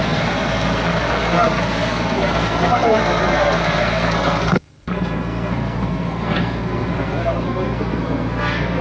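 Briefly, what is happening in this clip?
Car engines running amid indistinct chatter of people.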